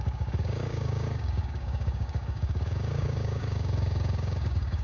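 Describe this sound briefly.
Bored-up Honda CRF single-cylinder motorcycle engine running steadily.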